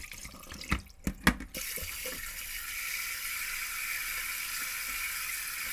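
Kitchen tap running into a pot of whole fish in a stainless-steel sink while a hand swishes the fish about to rinse them. About a second in, three or four dull knocks stand out above the water.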